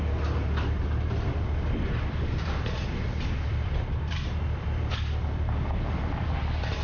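A fire truck's engine running steadily, a constant low drone, with brief hisses now and then.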